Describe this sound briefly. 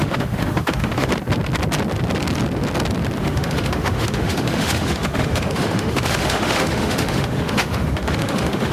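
Wind rushing over a motorcycle-mounted microphone, mixed with the bike's engine and tyre noise while cruising steadily along a road.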